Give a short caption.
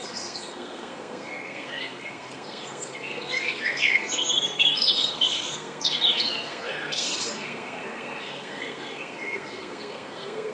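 Small songbirds chirping and singing, many short calls and quick up-and-down notes, busier in a few spells, over steady background noise.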